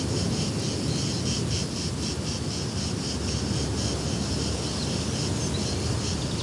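Crickets chirping in rapid, regular pulses over a low steady ambient rumble.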